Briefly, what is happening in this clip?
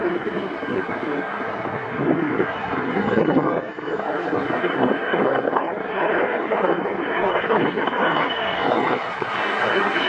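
Jet airliners passing low overhead, their engines running loud with a thin steady fan whine, and gusts of wind buffeting the microphone. First an Airbus A320.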